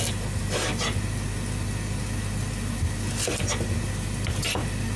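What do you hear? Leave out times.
Chef's knife slicing a cucumber lengthwise on a plastic cutting board: about eight scattered knocks of the blade meeting the board.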